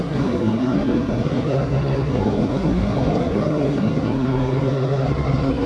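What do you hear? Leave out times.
NefAZ-5299 city bus under way, its engine and drivetrain heard from inside the passenger cabin: a steady hum over road rumble, its pitch rising and dropping back a few times.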